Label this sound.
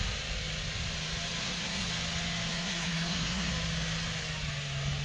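SUV engine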